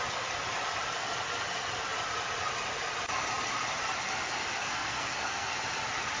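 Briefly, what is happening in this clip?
Horizontal band sawmill running, with a steady mechanical hum and a faint whine.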